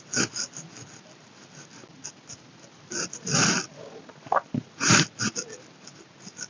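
A person's breathing close to a clip-on microphone, with small clicks and rustles scattered through; a longer breath about three seconds in.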